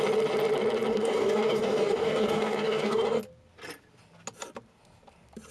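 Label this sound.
lathe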